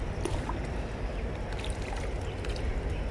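Light drizzle falling steadily on a wet terrace, with scattered small drips and taps through it.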